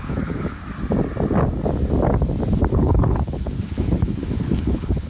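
Wind buffeting the microphone: an irregular low rumble that comes in gusts, strongest in the middle and again near the end.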